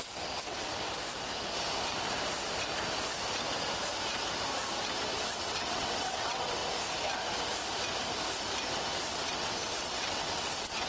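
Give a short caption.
Plastic bag-making machine, Hyplas type HP-DBS-28ABSR-EC, running in production: a loud, steady mechanical clatter with a fast, regular ticking as it cycles and stacks finished bags.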